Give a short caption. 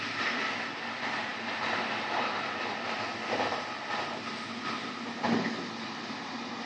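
Running noise of a passenger train at high speed heard at the coupling with a VR Sr2 electric locomotive: a steady rush of wheels on rail over a low hum.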